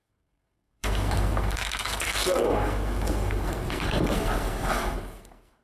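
Handling sounds at a lectern: clicks and light rattling as papers and a laptop are handled. They start suddenly about half a second in after dead silence and fade out near the end.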